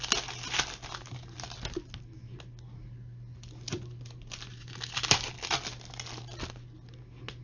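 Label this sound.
card pack wrapper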